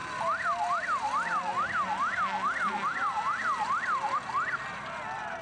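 Siren in a fast yelp, its pitch sweeping up and down about two and a half times a second for some four seconds, then stopping.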